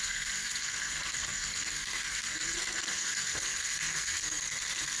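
Salmon fillets sizzling in hot oil in a frying pan: a steady crackling hiss.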